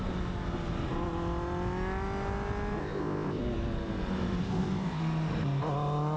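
Kawasaki Z800 inline-four motorcycle engine heard on board while riding, with wind rush. The engine note climbs under throttle and blips briefly about three seconds in. It then falls off as the bike slows and climbs again from about five and a half seconds in.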